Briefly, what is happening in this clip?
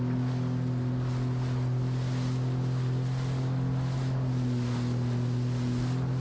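Jet ski engine running at a steady speed under way.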